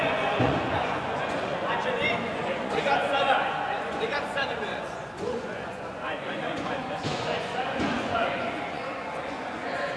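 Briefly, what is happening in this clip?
Indistinct voices of players talking across a large gym, with a few rubber dodgeballs bouncing on the hardwood floor.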